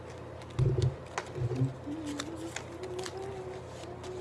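Playing cards being handled and shuffled by hand at a table: scattered light clicks and flicks of card edges, with a couple of soft thumps about a second in.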